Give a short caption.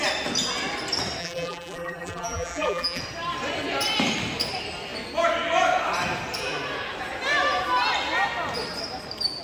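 A basketball being dribbled and bouncing on a hardwood gym floor, with players' and spectators' voices echoing around the gym.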